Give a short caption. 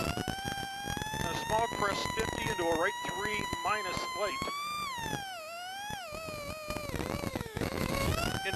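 Plymouth Neon rally car's four-cylinder engine heard from inside the cabin, driven hard.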